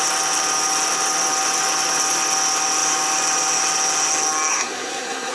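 A 60-degree dovetail cutter on a Bridgeport milling machine cutting aluminum: a steady cutting noise with a high whine, which drops out briefly about four and a half seconds in.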